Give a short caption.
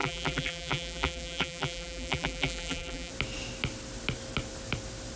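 A stylus tip tapping and clicking on an iPad's glass screen during handwriting.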